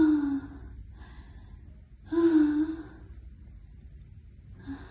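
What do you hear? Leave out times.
A woman's wordless vocal cries.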